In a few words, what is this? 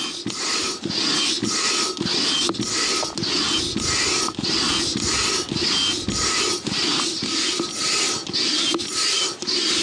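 hand saw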